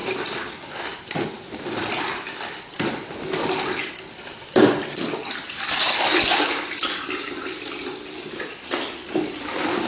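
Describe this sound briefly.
Plastic spin mop bucket in use: first the mop head is worked in the water tray with knocks and splashing.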